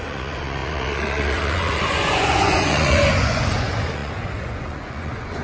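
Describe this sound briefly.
Garbage truck's diesel engine running as it collects at the curb.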